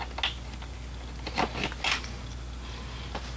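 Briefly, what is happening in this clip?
Scattered light clicks and taps as the retaining pins are pushed into a Tusk pannier's mounts on its rack plate.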